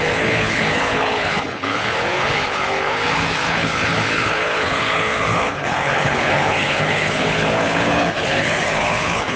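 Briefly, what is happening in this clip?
A burnout car's engine revved hard and held high, its pitch swinging up and down, over the screech of its rear tyres spinning on the track.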